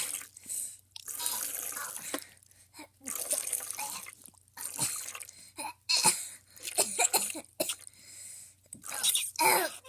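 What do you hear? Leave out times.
A child making breathy, splashy mouth noises and gasps in short, irregular bursts, play-acting an upset stomach.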